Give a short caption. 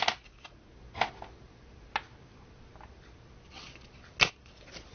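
Small paperboard perfume sample carton being opened and its folded printed card handled: scattered rustling and crinkling with many sharp paper snaps and clicks.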